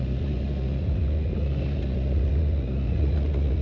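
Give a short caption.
2011 Polaris Sportsman 850 Touring ATV's twin-cylinder engine running under way, its pitch rising and falling with the throttle.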